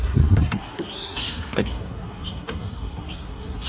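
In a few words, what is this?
bird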